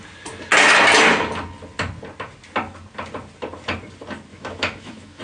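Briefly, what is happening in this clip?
Plastic wiring connectors being unclipped and pulled from a Citroën C1's steering-lock assembly: a run of small clicks and rattles.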